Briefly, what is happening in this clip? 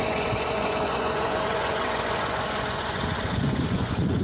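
Massey Ferguson 240 tractor's three-cylinder diesel engine running steadily while it drives a water pump draining floodwater from a field.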